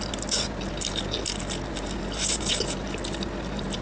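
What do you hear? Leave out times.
Close-up eating sounds: chewing and lip smacking on braised fish, with chopsticks clicking against the plate and bones, over a steady low hum.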